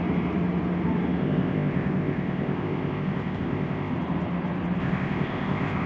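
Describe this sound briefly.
Agusta A109E Power twin-turbine helicopter running on the ground with its rotors turning: a steady drone with one constant low tone that neither rises nor falls.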